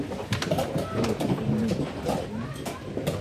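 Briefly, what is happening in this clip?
Wooden chess pieces being set down on the board and chess clock buttons being pressed during fast blitz play, a string of sharp clicks and taps.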